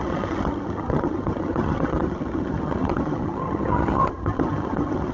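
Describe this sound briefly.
Aerial fireworks going off.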